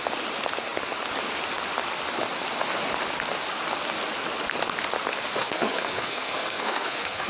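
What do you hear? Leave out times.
Steady rain falling on the lake surface.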